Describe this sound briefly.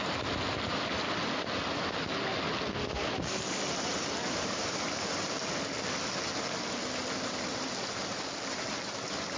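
Heavy rain falling in a steady, dense hiss.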